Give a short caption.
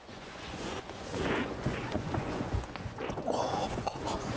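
Rustling, shuffling and small clicks as a person climbs into the driver's seat of a Jaguar F-Type convertible and settles in.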